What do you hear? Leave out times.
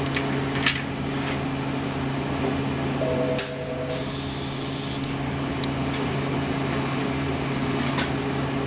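A steady electrical machine hum.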